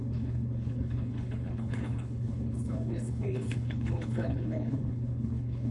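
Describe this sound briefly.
A steady low hum runs throughout, with faint voices and scattered light clicks and taps from a hand screwdriver turning a screw into a particleboard panel.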